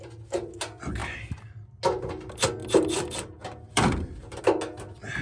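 Irregular clicks, knocks and rubbing as spade terminals are pulled off a furnace blower motor's weak run capacitor inside the sheet-metal cabinet.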